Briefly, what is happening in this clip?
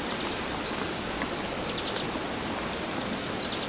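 Steady outdoor background noise with small birds chirping and giving short rapid trills now and then.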